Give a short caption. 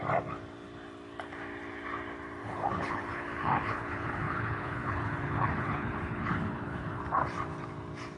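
Old English Sheepdogs play-fighting on grass: quiet scuffling with a few short, sharp dog noises, over a steady low hum.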